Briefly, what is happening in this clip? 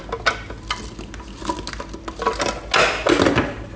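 Hands handling a metal tin box.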